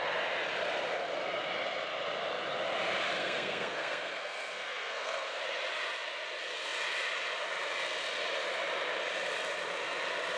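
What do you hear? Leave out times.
Sea Harrier jump jet hovering.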